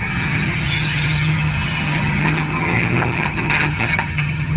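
Demolition derby car's 4.6-litre V8 revving hard under acceleration from inside the stripped cabin, its pitch climbing, dropping back about three seconds in and climbing again. A cluster of sharp metallic knocks comes in the middle.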